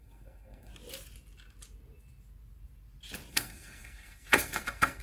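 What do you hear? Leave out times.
Plastic clips and brackets of an air-conditioner deflector being handled against its perforated plastic sheet: scattered light clicks and rattles.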